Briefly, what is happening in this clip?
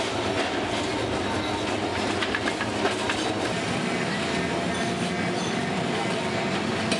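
Old Calcutta electric tramcar running along street track, heard from inside its cab: a steady rumble and rattle of wheels on rails with frequent clicks and a low hum.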